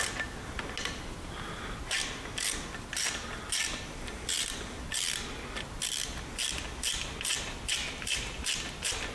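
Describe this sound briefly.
Sharp metal taps from a hammer on a punch knocking back locking tabs on a Centurion tank gearbox flange.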